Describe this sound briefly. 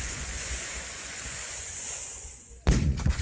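Water-surface fireworks bursting in fan-shaped sprays.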